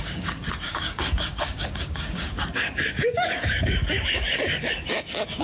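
People laughing in quick repeated bursts, with a brief rush of noise near the end.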